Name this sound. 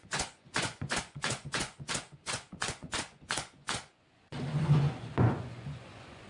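nail gun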